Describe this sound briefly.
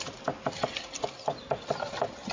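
Knife chopping on a wooden board: scattered taps.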